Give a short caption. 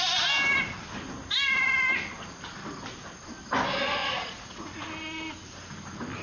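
Goat bleating: three loud, quavering bleats.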